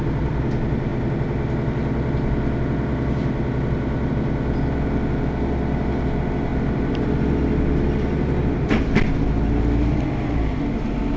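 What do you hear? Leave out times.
Mercedes-Benz Citaro city bus's diesel engine idling steadily while the bus stands at a stop.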